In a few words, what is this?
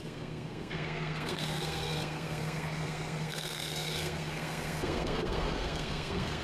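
arc welding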